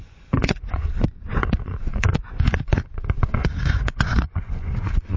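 Rapid sharp knocks and splashing water, starting about half a second in, as a crocodilian bites and shakes an action camera, heard close up through the camera's own microphone.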